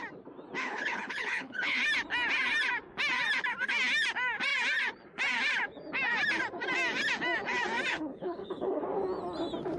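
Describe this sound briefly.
Humboldt penguins braying.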